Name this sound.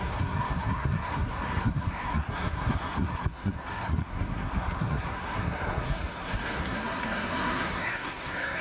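car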